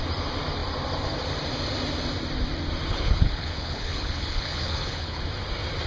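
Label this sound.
air noise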